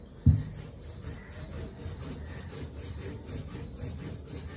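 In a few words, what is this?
rolling pin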